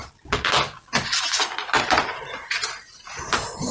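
A clear plastic set square and pencil being handled on a sheet of pattern paper: a few light knocks and scrapes as the set square is slid and lifted off the paper, the sharpest knock a little under a second in, with soft paper rustle between.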